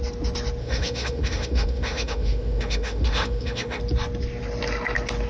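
Black marker writing on paper: a quick run of short strokes as a name and date are signed.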